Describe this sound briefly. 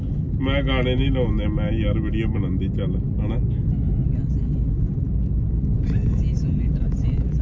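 Steady low rumble of a car driving, heard from inside the cabin, with voices talking on and off over it.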